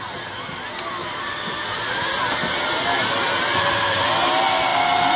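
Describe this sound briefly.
Apex toy quadcopter's propellers whining in flight, several pitches wavering up and down as the motors change speed.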